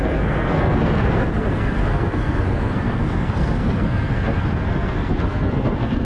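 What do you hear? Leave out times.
Wind rushing over a bike-mounted action camera's microphone while riding along a road: a steady, loud, low rumble.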